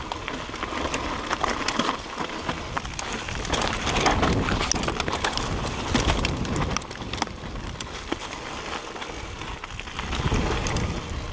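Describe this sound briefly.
Propain Tyee 650B enduro mountain bike riding over a rough trail. Tyre noise runs under a steady clatter of knocks and rattles, with wind rumbling on the camera microphone.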